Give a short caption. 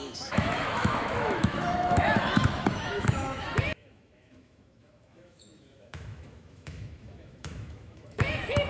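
Basketball game sound in a gym: a ball bouncing on the hardwood court amid echoing voices of players and crowd.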